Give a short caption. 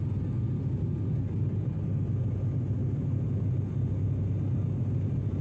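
Steady low drone of an ATR 72-500's twin turboprop engines and propellers heard from inside the passenger cabin in flight, with a faint steady high whine above it.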